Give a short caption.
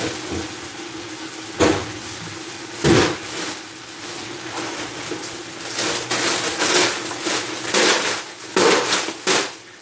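Scattered kitchen knocks and door clunks, about half a dozen spread out.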